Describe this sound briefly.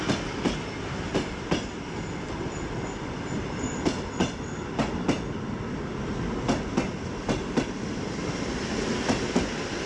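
Vintage passenger carriages rolling slowly past on the track, their wheels clacking over the rail joints.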